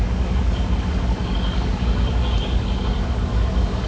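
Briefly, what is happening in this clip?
Steady low background rumble.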